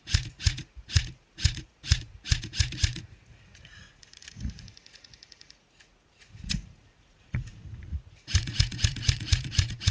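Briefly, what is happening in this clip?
M4-style airsoft rifle firing close up.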